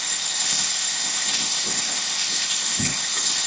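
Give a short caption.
Bathroom tap running steadily into a sink while a skincare product is rinsed off the face by hand.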